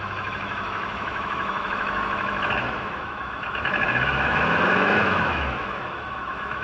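Subaru 2.5-litre flat-four engine running on its first start after new head gaskets, still without coolant, with a light ticking that the owner takes for valve noise. About halfway through, the engine speed rises and falls once.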